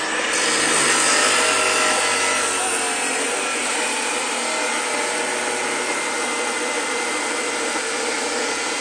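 A power tool running steadily, a loud rushing noise with a faint whine in it, which drops away sharply near the end.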